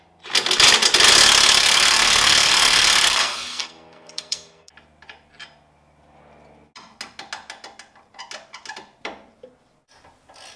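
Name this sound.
impact wrench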